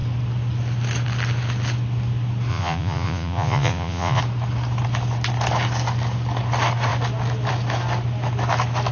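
Close eating sounds: chewing and the paper French fry carton crinkling as fingers pick out fries, many small irregular crackles, over a steady low hum.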